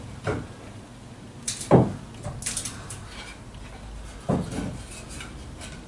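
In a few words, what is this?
wood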